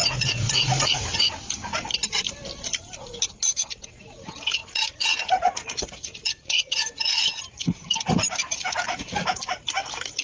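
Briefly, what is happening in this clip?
Metal spoon clinking and scraping against a ceramic bowl, with chewing and eating mouth sounds, in many quick irregular clicks.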